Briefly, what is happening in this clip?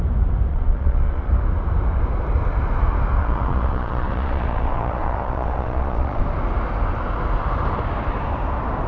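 Boeing 787's turbofan engines running at low thrust with a thin whine as the airliner taxis onto the runway.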